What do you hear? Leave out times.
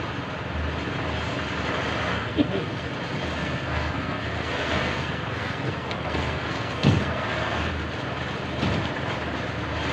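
Steady machine noise with scattered knocks and clatter, and voices in the background.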